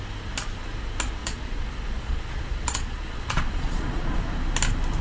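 About six separate clicks from a computer keyboard, spaced out rather than steady typing, over a low background hum that grows louder about three and a half seconds in.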